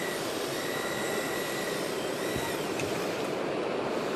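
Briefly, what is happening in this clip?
Hydraulic pump and motors of a radio-controlled model Volvo wheel loader whining as it raises its boom and tips its bucket.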